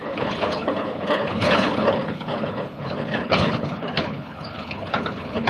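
Tractor engine running while a load of soil and clods slides and pours off a tipped trailer bed, with a few sharp knocks as lumps and the trailer's tailgate strike.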